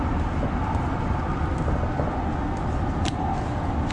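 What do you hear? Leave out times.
Steady rumble of an LA Metro train running, heard from inside the passenger car, with a few faint sharp ticks scattered through it.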